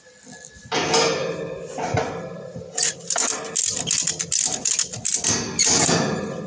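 Ratchet strap being tightened: the webbing is drawn through the buckle twice, then the ratchet handle is worked in a quick run of sharp clicks from about three seconds in, with another pull of webbing near the end. The strap is cinching two steel tower sections that would not slide together by hand.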